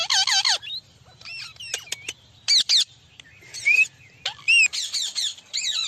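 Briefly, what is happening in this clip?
Rose-ringed parakeets (Indian ringneck parrots) calling: a string of shrill squawks and screeches that glide up and down in pitch, many short calls with abrupt stops and pauses between them.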